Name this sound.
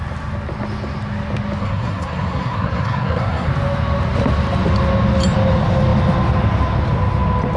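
passing vehicle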